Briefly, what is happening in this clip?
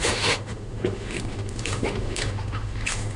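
Close-miked eating sounds: chewing and wet mouth smacks, with squelching as fingers mix basmati rice into oily mutton curry gravy. Irregular sticky clicks over a steady low hum, with a few brief silent gaps.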